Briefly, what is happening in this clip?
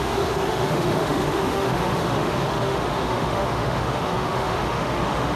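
Automatic tunnel car wash heard from inside the car: a steady wash of water spray and cloth strips sweeping over the body and windshield.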